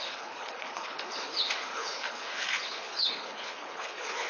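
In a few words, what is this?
bird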